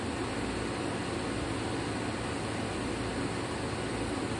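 Steady running noise of a powered-up printing press under load: an even whir with a low constant hum beneath it.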